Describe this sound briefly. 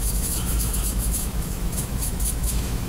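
Paintbrush dry-brushing over the sculpted tile roof of a miniature tower.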